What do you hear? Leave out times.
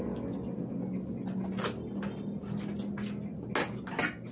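Eating glass noodles at close range: forks clicking against ceramic plates and bowls as noodles are lifted, slurped and chewed.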